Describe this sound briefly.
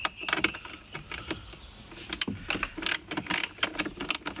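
Hand ratchet with a 7 mm socket clicking in quick runs as it backs out the screws holding a car's dashboard nav screen, with short pauses between runs.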